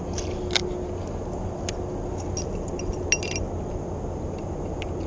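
A few light metallic clicks and clinks from handling a baitcasting reel and spinner lure, with a small cluster of ringing clinks about three and a half seconds in, over a steady low background noise.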